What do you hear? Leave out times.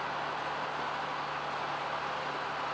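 Steady engine drone of a military vehicle cruising at a constant speed, heard from inside, with road and wind noise over it.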